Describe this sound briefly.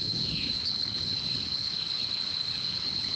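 Insects trilling in one steady high-pitched tone.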